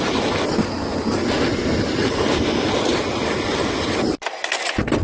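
Handheld propane torch flame hissing steadily while it heats a radiator bracket for soldering. The hiss stops suddenly a little over three and a half seconds in, followed by a few clicks and knocks.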